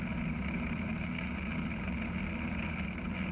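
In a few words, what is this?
airplane engine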